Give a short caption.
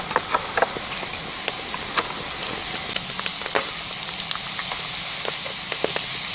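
Chicken and mushrooms frying in a wrought iron pan over a wood fire, stirred with a wooden spatula.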